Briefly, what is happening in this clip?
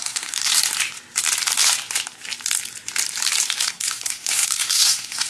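Small clear plastic bags of diamond-painting drills crinkling as they are handled and flipped, in irregular rustles throughout.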